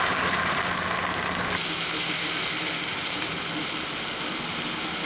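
Chicken pieces sizzling in a frying pan in soy sauce and vinegar, a steady hiss while they are stirred. The sizzle changes abruptly and turns a little quieter about one and a half seconds in.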